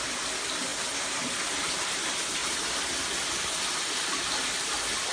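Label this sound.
running water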